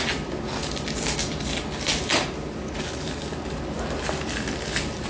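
Crinkling of a plastic-wrapped parcel being handled and opened with a box cutter, with a few sharp clicks and scrapes; the loudest click comes a little over two seconds in.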